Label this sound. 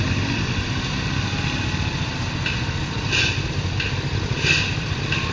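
ATV engine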